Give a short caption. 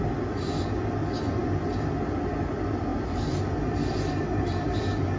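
Dental lab rotary handpiece spinning a thin cutting disc against pre-sintered Katana zirconia: a steady motor whine and hum, broken by short, irregular high-pitched scratchy squeals each time the disc bites into the material. One sharp click sounds late on.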